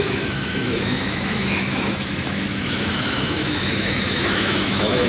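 Slot car's small electric motor whirring faintly and steadily as it runs around the track.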